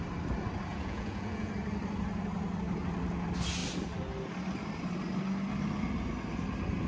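Transit bus engine running steadily, with a short hiss of air brakes about three and a half seconds in.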